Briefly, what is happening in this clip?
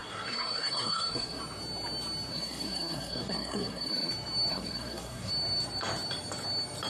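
Scattered knocks and scrapes of an iron rod worked against a freshly poured sand casting mold.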